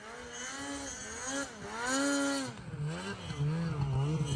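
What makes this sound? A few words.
snowmobile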